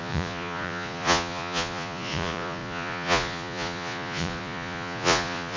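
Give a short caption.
Feet landing on and around a folding gym mat during a jumping exercise.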